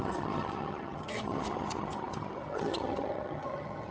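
Tennis rally on a hard court: a sharp racket-on-ball hit right at the start, softer hits and ball bounces about one and a half seconds in, and the loudest racket strike near three seconds in.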